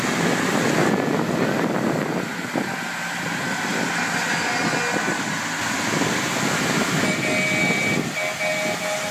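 Heavy diesel trucks running close by: a steady, loud engine rumble.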